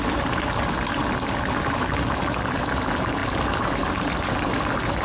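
Thick tomato-sauce chicken and vegetable stew simmering in a pan: steady bubbling with many small pops.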